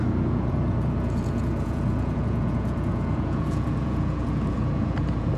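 Combine harvester's diesel engine running steadily, heard up close.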